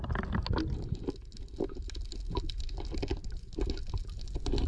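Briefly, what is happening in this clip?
Water swishing and gurgling around a camera filmed in the sea, with irregular knocks and bumps against the housing.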